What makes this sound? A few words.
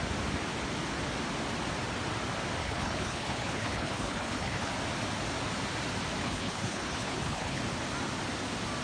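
waterfall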